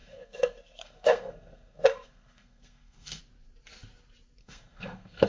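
Serving plates and pastry containers being handled and set down on a table: a few separate light knocks and clatters, then a quick cluster of them near the end.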